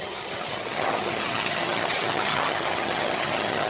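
A vehicle engine idling: a steady low hum under an even hiss that does not change.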